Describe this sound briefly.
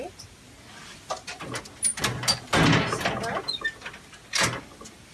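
Hospital bed linens rustling and being handled, broken by several sharp knocks and clatters.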